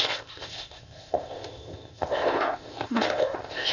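Paper rubbing and sliding against a plastic scoring board as a folded sheet is pressed and creased by hand, in three short rustling strokes. There is a single sharp click about a third of the way in.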